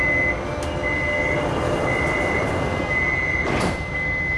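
Metro train door-closing warning: five high beeps about a second apart, as the car's sliding doors shut with a short sharp noise a little before the last beep.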